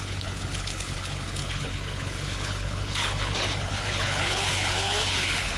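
Truck diesel engine idling with a steady low hum, under scattered wooden knocks of acacia logs being loaded onto the truck bed, the loudest about three seconds in.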